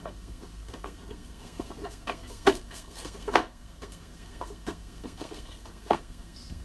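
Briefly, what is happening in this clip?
Plastic parts of a Samsung canister vacuum cleaner being handled and fitted together: scattered sharp clicks and knocks.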